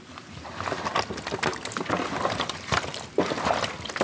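Irregular wet squelching and slapping of curd being worked by hand into a large batch of quail for a biryani marinade, starting about a second in.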